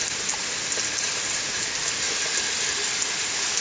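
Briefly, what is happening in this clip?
Heavy rain pouring steadily: an even, dense hiss with scattered sharp ticks of nearby drops.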